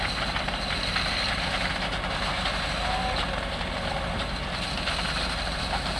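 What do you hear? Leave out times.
Steady running of heavy construction machinery, the truck-mounted concrete pump and concrete mixer truck working during a concrete pour, with a faint steady high whine.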